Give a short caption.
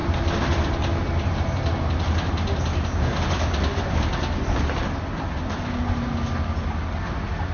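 City bus driving along, heard from inside the cabin near the driver.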